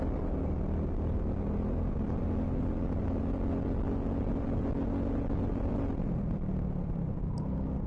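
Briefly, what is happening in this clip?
Honda 390 single-cylinder four-stroke kart engine at racing speed, heard onboard, its pitch falling and climbing again several times with the throttle through the lap.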